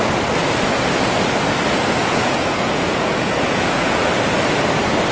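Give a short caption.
Ocean surf breaking and washing, a steady rush of water.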